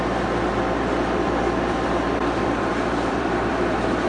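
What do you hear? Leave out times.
Steady hum and rush of a room air conditioner, with no change in level.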